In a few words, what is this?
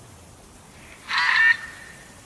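guineafowl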